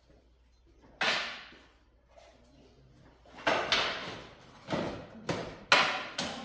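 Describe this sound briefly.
Wooden practice jian swords clacking in a sword fight.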